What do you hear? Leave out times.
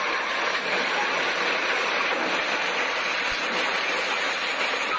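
Steady, even rushing hiss from an automated side-loader garbage truck running at the kerb, with no distinct knocks or bangs standing out.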